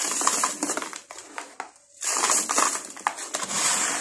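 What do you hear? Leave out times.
Dry sand-cement lumps crushed and crumbled between the hands, a gritty crunching that comes in repeated bursts with short pauses between them.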